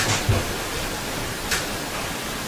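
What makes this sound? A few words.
clicks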